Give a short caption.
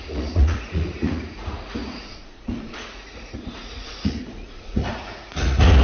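Footsteps climbing carpeted stairs and walking through rooms.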